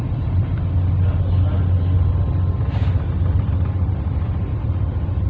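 Steady low drone of the ferry MV Santa Brigida's engines, heard inside the passenger deck.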